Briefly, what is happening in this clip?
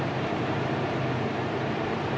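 Toyota 1UZ-FE VVTi 4.0-litre V8 idling steadily under an open bonnet.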